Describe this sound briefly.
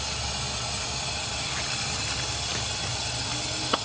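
Water from a garden hose splashing and running over a package air conditioner's finned coil as cleaner is rinsed off.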